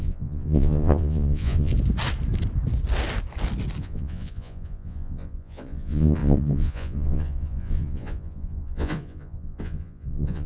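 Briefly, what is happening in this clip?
Footsteps, scuffs and irregular knocks on a granulated torch-on roof, with wind buffeting the microphone.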